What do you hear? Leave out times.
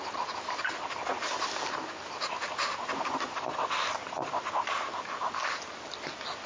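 Twelve-day-old Shih Tzu puppies and their mother moving together at close range: small puppy squeaks and snuffling over many soft, irregular clicks and rustles.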